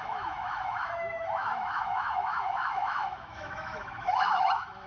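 Police siren yelping in fast rising-and-falling sweeps, about four a second, with a short break about a second in. A single much louder siren sweep comes near the end.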